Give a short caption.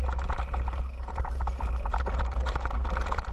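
Mountain bike ridden fast down a dirt singletrack: steady wind rush on the bike-mounted camera's microphone and knobby tyres rolling over dirt, with frequent small clatters of the bike over bumps.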